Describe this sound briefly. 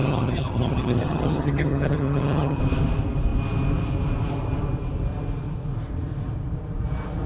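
An aircraft passing overhead.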